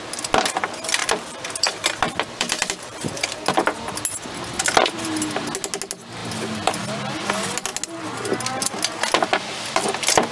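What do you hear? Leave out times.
Sharp, irregular metallic clinks and knocks of hand tools striking brick and mortar, with loose bricks knocking together, as a brick pillar is taken down by hand from the top.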